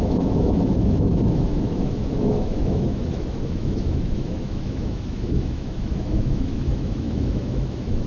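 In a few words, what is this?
thunder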